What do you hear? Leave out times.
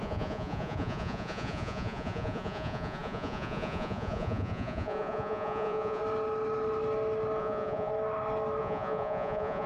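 Canadian Pacific 4-6-4 Hudson steam locomotive No. 2816 approaching with its train, a steady rumble.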